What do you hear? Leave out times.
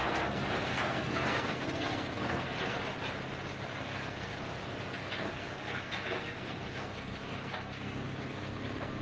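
Tub-type tree root and stump grinder running with a steady machine hum.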